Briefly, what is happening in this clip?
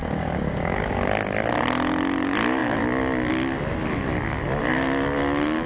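Motocross dirt bike engine heard from the rider's helmet camera, revving up and falling back again and again as the throttle is opened and closed and the rider shifts along the track. Short knocks now and then break through the engine sound.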